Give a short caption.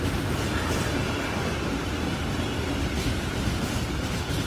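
A freight train of large hopper wagons passing at speed over a level crossing: a steady loud rumble and rattle of wheels on the rails, with many clicks as the wheels run over the rail joints.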